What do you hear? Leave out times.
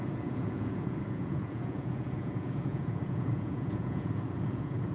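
Road traffic heard from inside a moving car: a steady rumble of engine and tyres.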